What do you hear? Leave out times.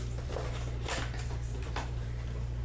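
Trading-card boxes and cards being handled: a few soft clicks and rustles of cardboard and plastic over a steady low hum.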